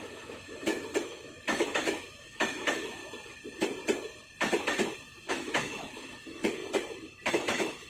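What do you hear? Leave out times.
Passenger coaches of an express train rolling past, their wheels clacking over rail joints in quick groups of knocks.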